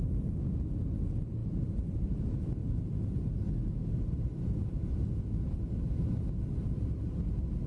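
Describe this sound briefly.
Boeing 737-700 cabin noise in the climb: the CFM56 engines and rushing air make a steady low drone, with faint steady whining tones above it.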